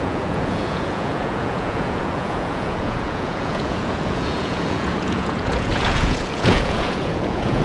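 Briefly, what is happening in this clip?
Shallow ocean surf washing around a person wading beside a kayak.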